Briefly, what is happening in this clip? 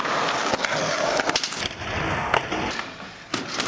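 Skateboard wheels rolling on concrete, with sharp clacks and knocks from the board hitting the ramp and landing.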